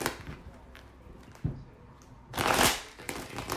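A deck of tarot cards being riffle-shuffled by hand: a few soft clicks of the cards, then, about two and a half seconds in, one loud, brief riffle as the bent halves are released and fall together, followed by a few light clicks as the deck is handled.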